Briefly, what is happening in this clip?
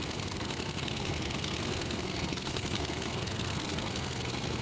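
Kobelco SK210HD crawler excavator's diesel engine running steadily while the hydraulics swing the boom and bucket.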